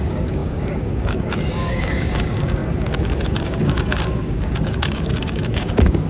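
A 3x3 speedcube turned very fast by hand: a dense run of quick plastic clicks and clatters from the layer turns for a few seconds, ending with a sharp slap as the hands come down on the StackMat timer pads to stop it.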